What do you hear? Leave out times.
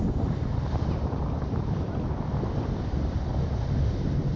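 Wind gusting and rumbling on the microphone on the open deck of a moving ferry, over a steady rush of water along the hull.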